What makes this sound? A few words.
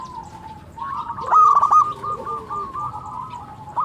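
zebra dove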